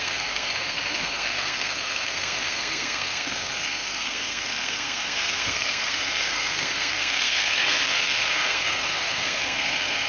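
Marinated chicken pieces sizzling in hot oil in a frying pan, a steady crackling hiss that grows louder about seven and a half seconds in.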